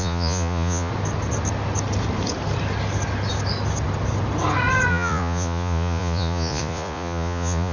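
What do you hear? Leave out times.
Cotton swab rubbing and scratching against a plastic model-kit part in short, faint strokes, over a low steady hum.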